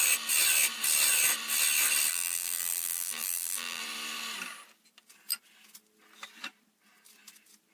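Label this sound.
wood lathe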